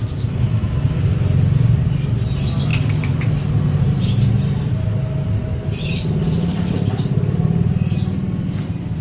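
A person calling a stray cat with short high mouth sounds: a quick run of clicks about two and a half seconds in, then single calls every second or so. A steady low rumble sits underneath.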